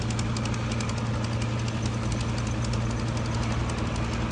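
An engine idling steadily, with a low hum and a rapid, regular knocking clatter.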